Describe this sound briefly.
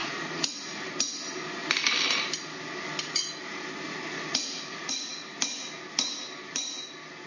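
Hammer blows on a steel drift driven through a hot punched square hole in a flat bar on the anvil.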